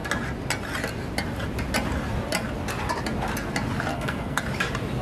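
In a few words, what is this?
spatula on griddle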